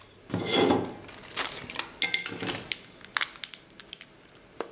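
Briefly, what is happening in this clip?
Crinkling foil MRE ration pouches, with sharp clicks and clinks of a cracker and utensil against a ceramic plate.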